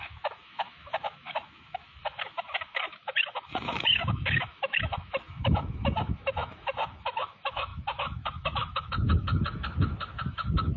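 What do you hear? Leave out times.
Chukar partridges calling: a fast, continuous run of clucking 'chuk' notes that carries on almost without a break.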